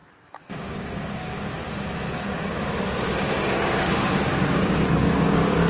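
Road traffic passing close by: a car and then motor scooters going by with engine and tyre noise. It starts suddenly about half a second in and grows louder, staying loud near the end.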